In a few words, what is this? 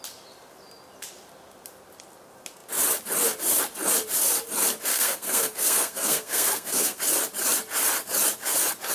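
hand saw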